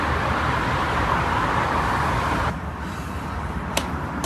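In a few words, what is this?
tandoor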